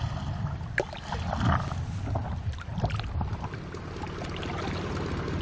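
A paddle dipping and splashing in the water beside an inflatable stand-up paddleboard, with a few sharp splashes among a steady wash of water.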